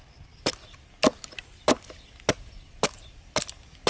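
Antique Kellokoski axe with a piece of wood wedged on its blade, knocked down onto a wooden chopping block to split it into kindling. Seven sharp wooden knocks come about every half second, the loudest in the middle.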